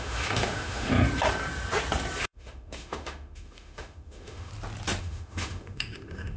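Small metallic clicks and rattles of a key being worked in a steel padlock on a door hasp, growing louder near the end. Before that, a few knocks and a thin steady whine cut off abruptly about two seconds in.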